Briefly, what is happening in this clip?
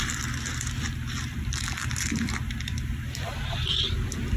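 Fleece fabric rustling and rubbing against the microphone, with scattered scratchy crackles over a low steady hum.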